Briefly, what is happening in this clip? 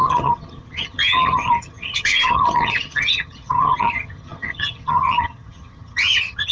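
Parrot chicks in a wooden nest box cheeping and chirping in bursts as an adult cockatiel feeds them.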